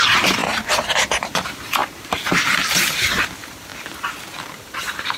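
Pages of a large picture book being turned and handled: faint papery rustling with a few soft clicks for about three and a half seconds, then a few quieter rustles near the end.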